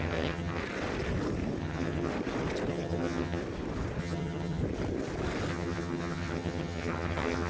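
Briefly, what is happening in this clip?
Wind buffeting the microphone of a handlebar-mounted camera on a moving fat bike: a loud, continuous rushing noise, mixed with the rolling noise of wide tyres on packed snow.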